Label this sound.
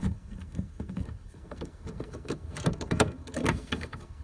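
ratchet wrench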